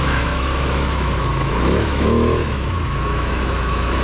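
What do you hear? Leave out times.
Polaris Sportsman ATV engine running steadily under way, its revs rising and falling a few times as the throttle changes.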